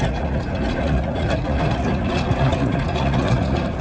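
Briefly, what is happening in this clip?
Yarn ball winder and wooden umbrella swift spinning, winding a skein into a cake: a steady mechanical whirring.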